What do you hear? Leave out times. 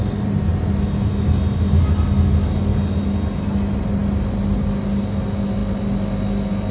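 Dehumidifier running: a steady low hum and whir with one even drone tone, unchanging throughout.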